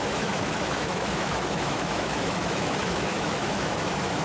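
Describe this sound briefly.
Shallow rocky mountain stream rushing and splashing over boulders in small cascades, a steady rush of water.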